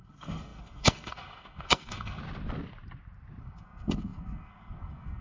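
Two shotgun shots fired a little under a second apart, the sharp reports of a skeet double, then a weaker sharp crack a couple of seconds later.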